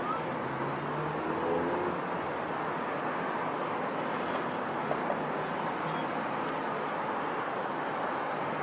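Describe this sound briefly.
Steady wash of city traffic noise, growing slightly louder.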